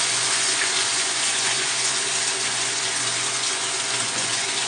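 Katla carp steaks frying in hot oil in a pan: a steady sizzle of bubbling oil.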